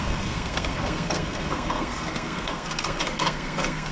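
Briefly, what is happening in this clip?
Light, irregular plastic clicks and taps from fingers working the paper sensor lever inside an Epson L5190 printer's opened rear paper feed. The lever has come out of its proper position.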